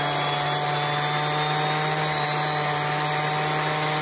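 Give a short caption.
Handheld gas leaf blower running at full throttle into a 6.0 Power Stroke diesel turbocharger on a wood-fired burn barrel, with the turbo's high whine climbing as it spools.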